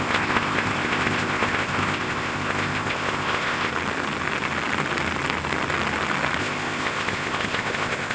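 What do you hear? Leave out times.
Heavy monsoon rain pouring steadily, a dense even hiss of drops on wet ground and water.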